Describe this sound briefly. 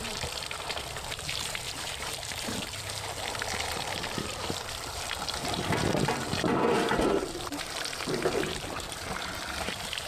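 Water pouring steadily into a metal basin and splashing over cut bitter melon pieces as hands scrub them.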